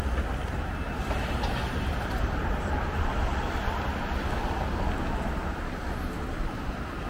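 Busy city street ambience: steady traffic noise with a constant low rumble.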